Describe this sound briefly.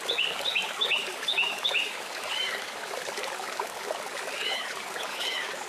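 Recorded nature ambience: a steady stream of running water.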